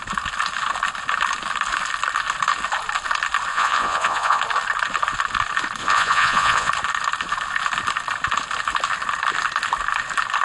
Juan-les-Pins, Antibes, France - Listening underwater
This is the sound underwater in a bay in Antibes where we snorkelled and swam. I don't know what all the tiny popping, crackling sounds are? Perhaps they are the sounds of tiny underwater creatures making bubbles under the water... barnacles perhaps? It sounds very alive and I think the splish at some point in the recording was made by a fish. It was lovely to stand in the sea at night and eavesdrop on all the life beneath its surface in the dark. Recorded in mono with just one hydrophone plugged into EDIROL R-09. Apologies for the handling noise when the tide dragged the microphone cable around, but editing this sound out ruined the rhythm of the waves, so I thought better to leave it in.
Provence-Alpes-Côte-d'Azur, France métropolitaine, European Union